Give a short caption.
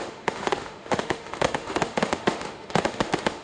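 Fireworks going off in a dense barrage.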